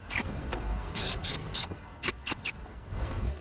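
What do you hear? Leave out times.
Irregular knocks, clatters and scrapes of particleboard cabinet panels being handled and fastened together, with a cordless drill at times.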